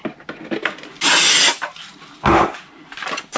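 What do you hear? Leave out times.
Hard 3D-printed plastic fuselage parts handled and fitted together on a cardboard-covered workbench: scattered knocks and clicks of plastic against plastic and the bench.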